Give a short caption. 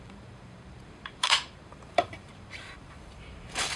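Sharp plastic clicks and knocks as a Canon battery charger is handled.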